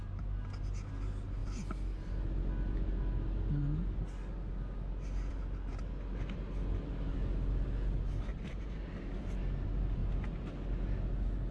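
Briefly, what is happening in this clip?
Audi Q7 running, a steady low engine and road rumble with scattered light clicks.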